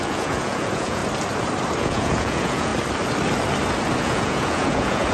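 Heavy rain falling on a camping tarp, a steady rush of water, with the rainwater pooled on the sagging tarp spilling off its edge in sheets.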